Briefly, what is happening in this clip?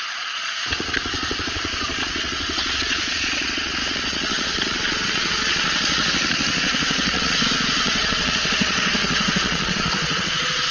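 Riding noise picked up by a camera on a moving bicycle: a steady hiss of wind and tyres on a wet road.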